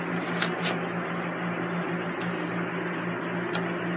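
Steady low hum with an even fan-like hiss, a few faint light clicks on top.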